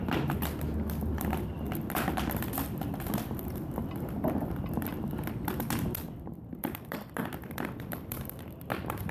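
Old fence and summerhouse wood burning fiercely in a metal garden incinerator bin, crackling and popping irregularly over a low rush of flame. The fire gets a little quieter in the last few seconds.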